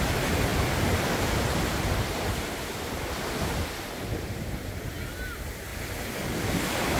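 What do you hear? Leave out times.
Surf on a sandy beach: small waves breaking and washing up the sand.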